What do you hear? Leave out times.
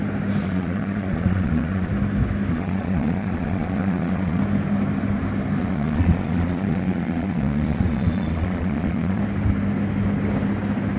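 A steady low mechanical hum over an even rumbling noise, unchanging throughout.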